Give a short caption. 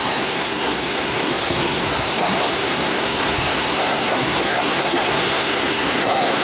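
Steady rushing of flowing stream water.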